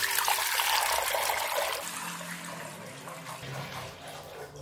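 Water poured from a glass bowl into an empty granite-coated stockpot, splashing onto the pot's bottom. The pour is loudest at first and tapers off over the next few seconds as the bowl empties.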